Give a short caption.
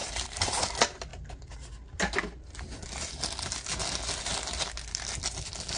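Unboxing handling noise: a nylon holster and a cardboard box handled, opened and rustled, with irregular rustling, tearing and scraping and scattered sharp clicks and taps.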